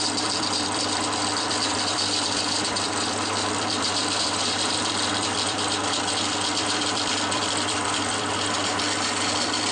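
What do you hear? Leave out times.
A standard drill press running a homemade tool-steel cutter through a VW Beetle 1200 crankcase, boring the barrel openings out to fit 1600 barrels on the first pass: a steady motor hum under the continuous scraping of the cut.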